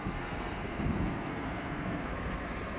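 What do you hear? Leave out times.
Wind rumbling on the microphone over steady street traffic noise, an even low rush with no distinct events.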